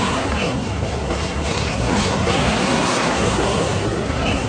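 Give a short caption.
Freight train of hopper cars rolling past at close range, a loud continuous rumble of wheels on rail with clicks as the wheels cross the rail joints.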